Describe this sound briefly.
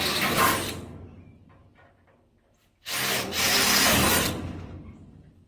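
Cordless drill boring quarter-inch holes through the sheet-metal inner wheel tub panel, opening up the pilot holes. There are two drilling runs.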